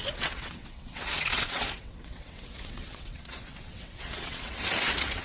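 Dry fallen leaves rustling and crackling as a hand rummages through the leaf litter picking up fallen chestnuts. It comes in several short bursts, loudest near the end.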